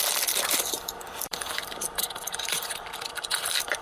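Crinkling of a clear plastic wrapper as a small diecast model car is handled out of it, with a few sharp clicks, one louder click about two-thirds of the way through.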